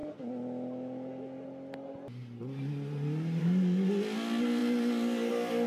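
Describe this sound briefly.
Rally car engines accelerating hard past at full throttle. The pitch climbs.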